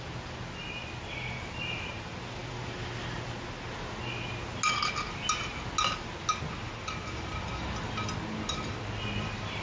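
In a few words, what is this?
bird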